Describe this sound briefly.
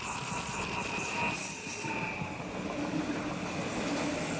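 NS Sprinter electric multiple unit running past on a curve. Its wheels squeal in a steady high-pitched whine, with a rapid run of clicks from the wheels over the rails.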